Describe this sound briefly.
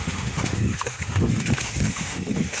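Gusty wind buffeting the microphone on a small boat at sea, with choppy water sloshing around the hull.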